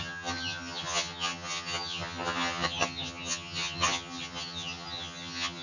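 A metal spoon tossing salad in a stainless steel bowl, clinking sharply against the bowl at irregular moments. Chickens cluck throughout.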